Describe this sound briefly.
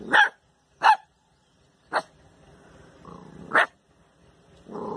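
A puppy barking at its own reflection in a mirror: about seven short, sharp barks at uneven intervals, some in quick pairs.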